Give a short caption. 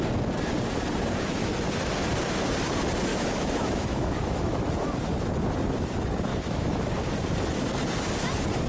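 Wind buffeting the microphone over a steady rush of surf, with a heavy low rumble throughout.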